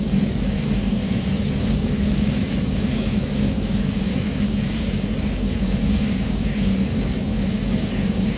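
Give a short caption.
Gravity-feed compressed-air paint spray gun hissing in long spraying passes.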